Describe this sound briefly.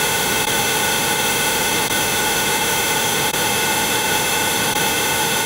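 Heavily distorted, effects-processed audio: a loud, harsh, unbroken noise with several held tones in it that creep slightly upward in pitch.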